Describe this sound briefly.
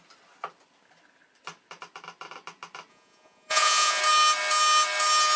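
A few faint taps from hand work.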